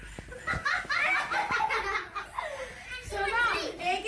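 A woman and girls laughing, with excited chatter, breaking out loudly about a second in after a quieter start with a few light clicks.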